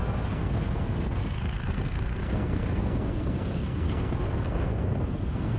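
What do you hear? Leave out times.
Go-kart engine running steadily on track, with wind buffeting the microphone.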